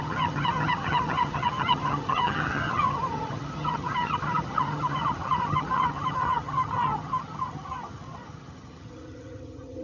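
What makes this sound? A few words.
waterbird flock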